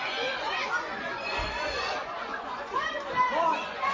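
Wrestling-show crowd chatter: many spectators talking and calling out over one another, with a brief low thump about one and a half seconds in.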